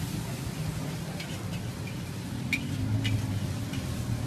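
Steady low rumble of street traffic, swelling as a car passes about three seconds in, with a few short metallic clinks of a spatula against a wok.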